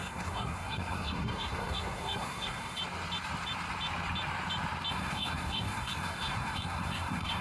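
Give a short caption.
Diesel engine of farm machinery running steadily.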